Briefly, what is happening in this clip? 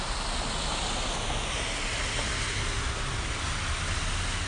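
Steady rushing hiss of floodwater from a utility main break running along a street, with a faint low rumble underneath.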